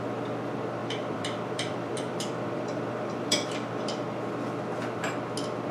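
Small metal clicks and taps as a chainsaw's chain tensioner is taken apart in its plastic side cover with a combination T-wrench, about a dozen irregular clicks with the sharpest near the middle. A steady background hum runs underneath.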